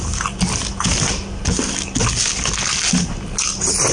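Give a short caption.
Close-up sounds of a person eating nasi kandar by hand: chewing with frequent wet mouth clicks and smacks.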